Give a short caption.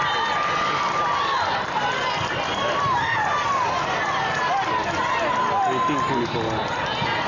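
Live sound of an indoor volleyball match: the ball being struck and bouncing, with many players and spectators calling out and chattering throughout.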